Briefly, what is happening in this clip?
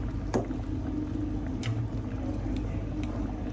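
Tomato broth bubbling at a boil in a large aluminium stockpot, over a steady low hum, with a few short knocks.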